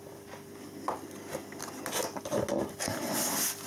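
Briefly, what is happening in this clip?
A plastic card scraping and prying along the seam of a laptop's plastic bottom cover, with scattered sharp clicks as the cover's latches work loose.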